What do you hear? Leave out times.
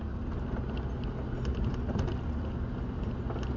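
Vehicle driving.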